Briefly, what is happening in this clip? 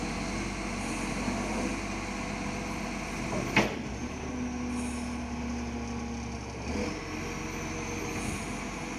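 Iveco ACCO garbage truck's diesel engine running, with two sharp knocks.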